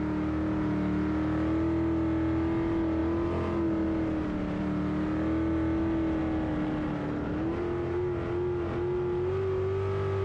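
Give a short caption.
Jet sprint boat's engine heard onboard, idling steadily.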